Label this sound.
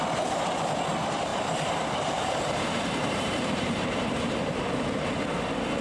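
train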